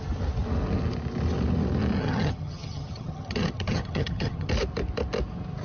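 Blade of a lever-operated coconut cutter forced down through a tender coconut's fibrous husk and shell. About halfway in comes a quick run of crunching, cracking snaps lasting about two seconds, then one sharp crack near the end as the coconut splits in two.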